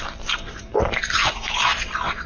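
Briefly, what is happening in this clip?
Close-miked biting and chewing of a block of layered, rainbow-coloured frozen ice: a dense, continuous crunching and crackling, broken by a few louder crunching bites.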